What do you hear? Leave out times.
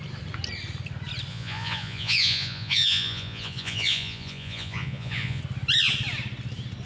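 Small birds chirping in short, sharp calls scattered irregularly, a few of them loud, over a steady low rumble.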